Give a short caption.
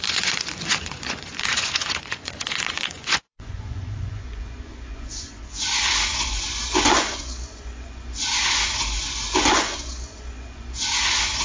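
Hands squeezing and kneading a block of rainbow slime balls.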